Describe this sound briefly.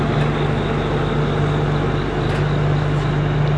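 A heavy engine idling steadily.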